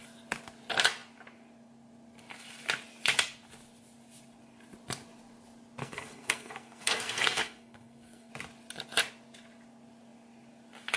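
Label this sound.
label printer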